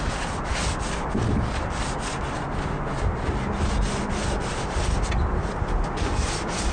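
Sanding sponge rubbed back and forth by hand over a wooden chair frame, a faint, repeated rubbing as the old dark finish is scuffed before repainting.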